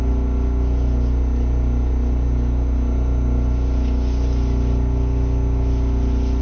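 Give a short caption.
Hakodate City Type 3000 tram heard from on board.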